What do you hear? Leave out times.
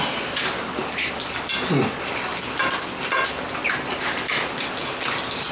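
Eating sounds of spaghetti casserole: wet chewing and lip smacking, with scattered short clicks of forks against plates.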